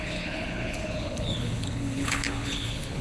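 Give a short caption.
Small birds chirping: short, high, falling chirps come again and again over a low steady background noise.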